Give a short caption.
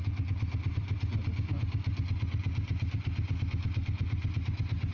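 Motorstar Viperman 150's air-cooled single-cylinder four-stroke engine idling steadily with an even, fast pulse. It has just had a top overhaul with a new piston kit.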